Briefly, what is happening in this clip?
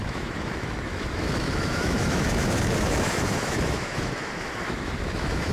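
Onboard sound of a HobbyKing Trooper 1/10 electric 4x4 short-course truck racing on asphalt.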